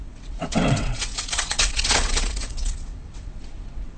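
Foil wrapper of a trading-card pack crinkling as it is torn open by hand, with a dense run of crackles about half a second in, then quieter rustling of the cards.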